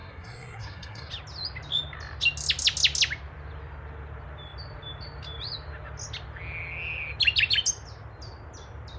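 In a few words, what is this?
songbird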